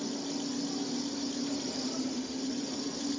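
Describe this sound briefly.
Radio-controlled model construction machinery running: the electric drive and hydraulic pump of a model Liebherr 634 crawler loader working in soil, together with a running model conveyor, giving a steady high whine over a hum.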